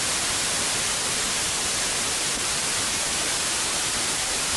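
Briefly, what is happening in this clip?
Loud, steady static hiss like white noise, unchanging throughout, with nothing else audible: a broken or corrupted audio track rather than any sound of the scene.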